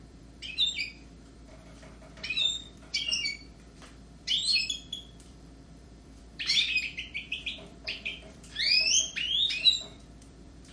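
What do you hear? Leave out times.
Caged goldfinches and Raza Española canaries singing: repeated bursts of fast, twittering, warbling phrases separated by short pauses.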